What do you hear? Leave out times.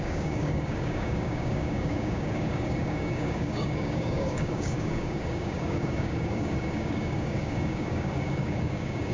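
Inside a moving city bus: the engine and tyres make a steady rumble, with a faint steady high whine and a few light rattles and clicks.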